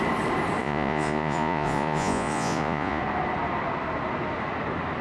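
BTS Skytrain electric train running past on an elevated track as its last cars go by; the high-pitched part of its noise drops away about three seconds in, while a steady rumble carries on.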